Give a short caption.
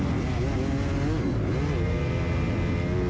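Motocross bike engines in the 450 cc class, heard from a camera mounted on the bike, running and revving, with the pitch repeatedly rising and falling.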